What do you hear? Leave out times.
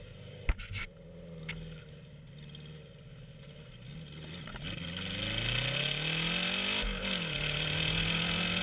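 550cc dune buggy engine running while driving, its pitch rising and falling with the throttle.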